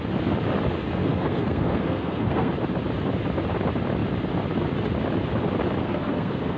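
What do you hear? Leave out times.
Wind buffeting the microphone of a moving motorcycle, with the motorcycle's engine running steadily underneath.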